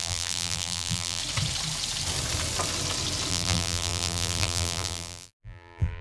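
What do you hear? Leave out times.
Red mullet and shrimp sizzling in hot oil on an electric grill pan: a steady, loud frying hiss with light clicks of metal tongs as the pieces are turned.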